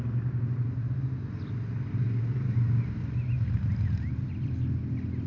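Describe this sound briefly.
Small birds chirping in short rising-and-falling calls.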